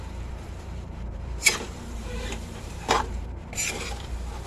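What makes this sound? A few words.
spatula on pan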